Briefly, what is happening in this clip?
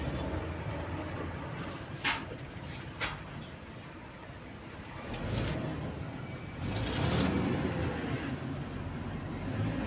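Road traffic heard from inside a vehicle's cab in a slow jam: a steady low engine rumble.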